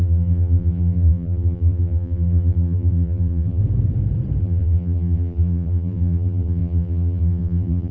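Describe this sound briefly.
Airliner noise heard inside the cabin during the landing roll: a loud, steady rumble of engines and wheels on the runway.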